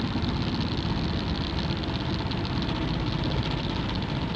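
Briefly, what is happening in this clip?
Motorcycle engine running steadily with wind and road noise while riding.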